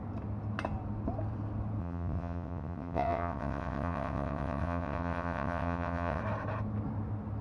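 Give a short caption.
Steady low hum of workshop machinery.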